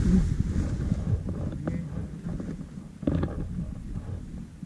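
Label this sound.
wind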